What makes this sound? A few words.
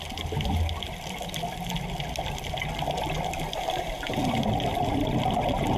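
underwater noise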